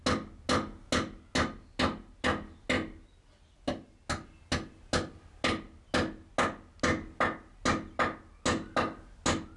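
Carpenter's hammer driving nails into a wooden support batten on a wall: steady blows about two a second, pausing for about a second partway through, then resuming until shortly before the end.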